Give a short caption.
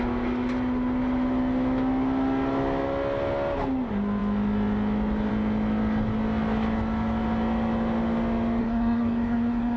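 Honda Integra DC2's four-cylinder engine heard from inside the stripped, caged cabin, pulling hard at high revs on track, its pitch creeping steadily upward.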